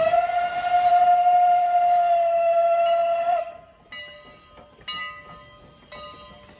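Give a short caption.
Strasburg Rail Road No. 89's shrill former Pennsylvania Railroad banshee steam whistle blowing two long blasts, a short one and a final long one: the grade-crossing signal, each note sliding up in pitch as it opens. The 2-6-0 steam locomotive is pulling its train out, and quieter running and knocking of the train come before and after the whistle.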